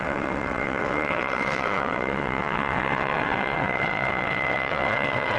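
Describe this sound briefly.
Jet airliner flying low overhead with its landing lights on.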